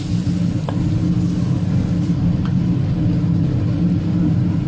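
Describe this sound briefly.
Fava beans and minced pork simmering in a sauce of hot water in a wok, a faint sizzle over a steady low rumble.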